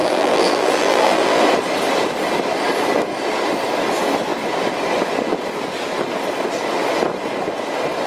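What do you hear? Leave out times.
Passenger carriage of a steam-hauled train rolling into a station, heard through an open window: a steady rumble of wheels on rails with clacks over the rail joints.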